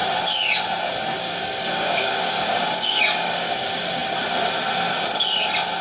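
Mazak Integrex J-300 multi-tasking machine tapping M10 threads at 1000 rpm: a steady machine hum with a short high-pitched sweep three times, about every two and a half seconds, one for each hole tapped.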